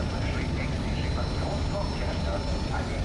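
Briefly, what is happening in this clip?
Steady low rumble at the ferry dock.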